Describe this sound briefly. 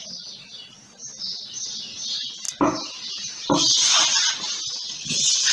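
Hands kneading crumbly pie dough of flour, shortening and water in a bowl: soft rustling and squishing that comes and goes with the hand strokes.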